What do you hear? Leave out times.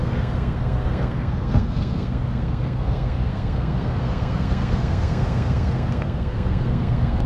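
A parked fire engine running steadily, its engine and pump driving the hose line, with wind gusting on the microphone.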